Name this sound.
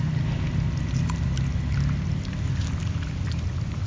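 hose water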